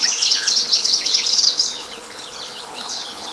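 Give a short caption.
Greenish warbler singing: three loud phrases of fast, high, rapidly repeated notes.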